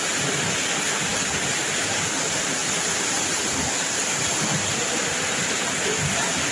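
Steady rain falling, an even hiss that does not let up.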